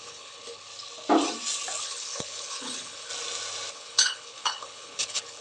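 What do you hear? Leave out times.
Chicken mince and onions sizzling in hot oil in a clay pot while a wooden spoon stirs them.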